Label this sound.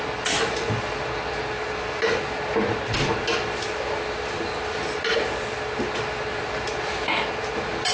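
cooking pot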